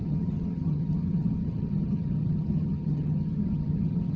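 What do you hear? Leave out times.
Steady low rumble of an Airbus A350's cabin with the aircraft on the runway and its engines and air systems running, with a faint constant higher hum over it.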